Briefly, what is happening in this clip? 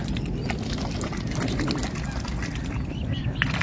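Mute swans and cygnets feeding with their heads in the shallows: a continuous run of small splashes and sloshing water as their bills work the water.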